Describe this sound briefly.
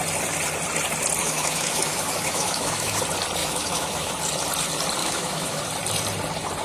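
Water pouring in a steady stream from a bucket into the top fill tray of a Hindware 38-litre air cooler, splashing down into its tank as the tank is filled.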